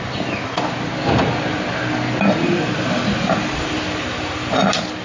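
Metal hand tools being handled on a motorbike engine: a light knock about two and a half seconds in, then a short clatter of metal near five seconds as a long T-handle socket wrench is picked up.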